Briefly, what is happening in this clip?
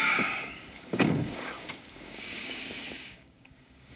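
Handling noises of a person climbing into a car's driver seat: a few dull thumps and knocks, with clothing rustling and keys jangling.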